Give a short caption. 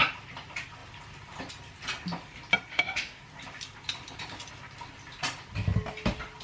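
Metal tongs clinking and tapping against a ceramic plate as grilled steaks are laid on it, among many irregular small clicks and crackles.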